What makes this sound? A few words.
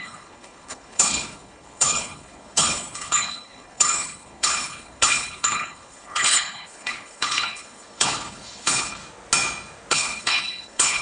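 hammer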